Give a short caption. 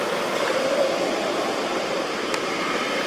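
Motorbike traffic passing on a road, engine noise swelling and fading.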